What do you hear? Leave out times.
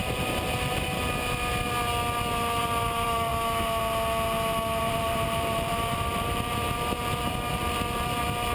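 Electric motor and pusher propeller of a Bixler RC foam plane, heard from its onboard camera in flight. The motor whines steadily with a pitch that drifts gently up and down, over wind rushing past the plane.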